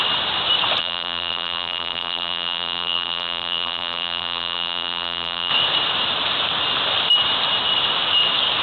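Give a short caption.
Steady hiss of a flowing creek.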